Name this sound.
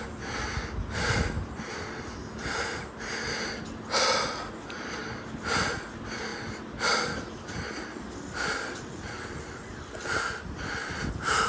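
breathing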